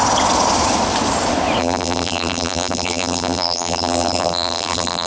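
Wild songbirds chirping and calling: short high chirps and sliding notes, then a quick trill of about ten rapid notes near the end, over a steady outdoor hiss.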